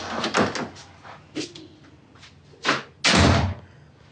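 A few separate knocks and thuds, the loudest a heavy slam about three seconds in.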